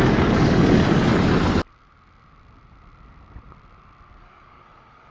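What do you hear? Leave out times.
Tractor diesel engines running during snow clearing with front loaders and a blade, first heard steadily from inside the cab.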